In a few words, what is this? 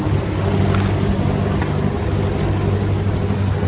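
boat engine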